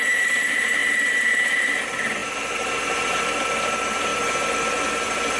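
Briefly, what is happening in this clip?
Metal lathe running, a steady mechanical whir, while it bores out a bearing seat.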